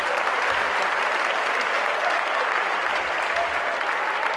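A theatre audience applauding steadily, many hands clapping at once.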